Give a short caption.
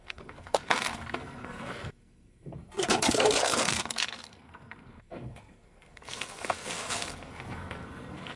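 A car tyre rolling slowly over small objects one after another, crunching and cracking plastic and metal under its weight.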